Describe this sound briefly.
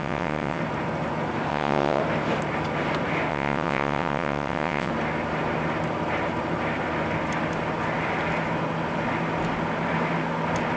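A car cruising steadily on an open road, heard from inside the cabin: a steady engine hum over road and tyre noise.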